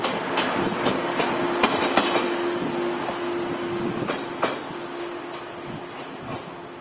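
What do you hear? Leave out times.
Seven-car 115 series electric train passing, its wheels clicking over rail joints in a steady clickety-clack.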